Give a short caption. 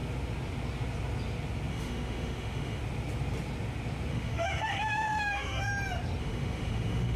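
Rooster crowing a few times.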